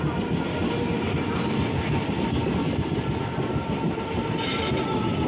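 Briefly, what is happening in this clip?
Passenger train coaches rolling past close by at a steady pace: a continuous rumble of steel wheels on the rails, with the clickety-clack of wheels over rail joints.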